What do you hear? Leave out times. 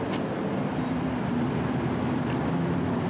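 Idling vehicle engines and traffic noise.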